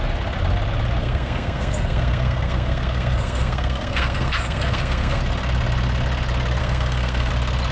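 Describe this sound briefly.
Diesel tractor engines running steadily at idle, a constant low engine hum with no revving.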